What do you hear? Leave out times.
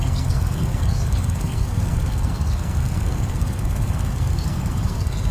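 Meadow insects stridulating: a steady high-pitched buzz of grasshoppers and bush crickets.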